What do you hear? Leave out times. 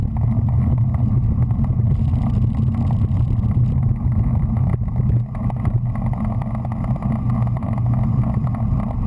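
Wind rushing over a GoPro's microphone on a road bicycle at racing speed: a loud, steady low rumble.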